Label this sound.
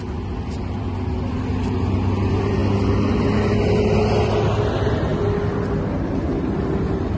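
bus engine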